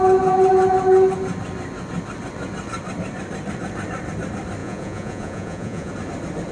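WDM3A diesel locomotive's horn sounding one steady note that cuts off about one and a half seconds in, followed by the steady running noise of the passenger train moving along the track.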